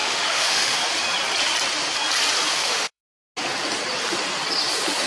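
Steady rushing outdoor background noise, with a few faint ticks or rustles. It cuts out completely for about half a second a little past the middle, at an edit.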